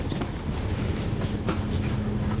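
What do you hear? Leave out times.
Cabin sound of a 2011 NABI 40-SFW transit bus running, its Cummins ISL9 inline-six diesel giving a steady, even hum. Scattered rattles and clicks come from the bus interior.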